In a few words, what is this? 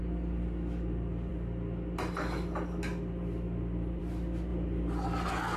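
spoon stirring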